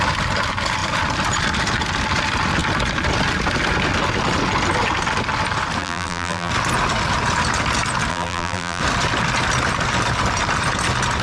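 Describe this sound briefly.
Folding utility wagons' wheels rolling over gravel, with footsteps crunching: a steady rough rumble and grinding crunch.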